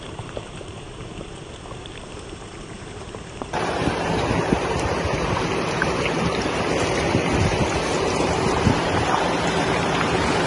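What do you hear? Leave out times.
Floodwater rushing down a wadi in a flash flood.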